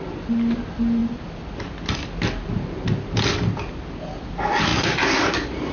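Light clicks, knocks and rustles of a plastic Lego locomotive being handled and turned on a wooden tabletop, the loudest about five seconds in. Two short low beeps sound near the start.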